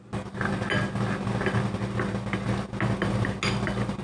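Vegetables steaming and sizzling in a covered stainless-steel wok on a gas burner, with irregular small pops and ticks from under the lid, over a steady low hum.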